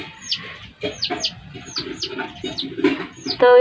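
Chickens peeping: a run of short, high calls, each sliding downward, about three a second.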